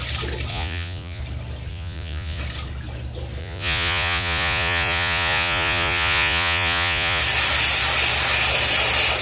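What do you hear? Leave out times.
Garden hose spray nozzle jetting water onto a fish-tank filter sponge, a steady hiss as brown algae-laden water is rinsed out.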